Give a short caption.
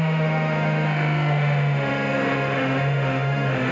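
John Deere super farm pulling tractor's diesel engine running hard under load while pulling the sled.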